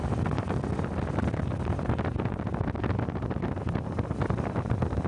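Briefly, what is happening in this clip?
Honda Cub 125 cc single-cylinder motorcycle engine and exhaust running steadily while riding, with wind rushing over the helmet-mounted microphone.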